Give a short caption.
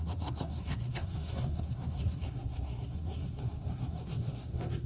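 A felt pad rubbed steadily over the leather of a slipper's upper and sole edge, a soft continuous rubbing.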